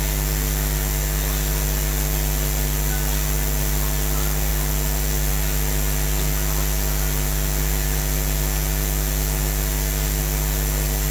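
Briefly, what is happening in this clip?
Steady mains hum from the public-address sound system: a constant low electrical buzz with a ladder of overtones, unchanging throughout.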